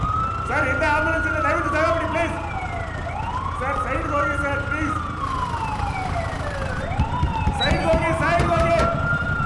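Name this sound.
siren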